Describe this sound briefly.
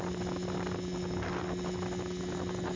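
25 hp Mercury outboard motor running under way.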